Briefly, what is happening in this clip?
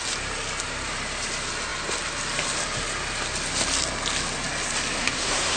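Lada Niva crawling slowly over a loose dirt mound, its tyres crunching and crackling on soil and stones.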